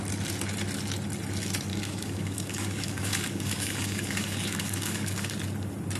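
Metal spoon stirring ice cubes in glasses of soda, giving scattered light clinks against the ice and glass over a steady low hum.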